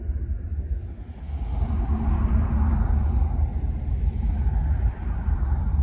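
GE ET44AC and ES44AC diesel locomotives of a light-engine consist rumbling as they roll slowly past. The rumble swells about one and a half seconds in and eases off near the end.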